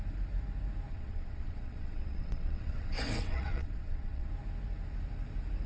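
City bus engine running right alongside, a steady low rumble, with a short hiss of its air brakes about three seconds in.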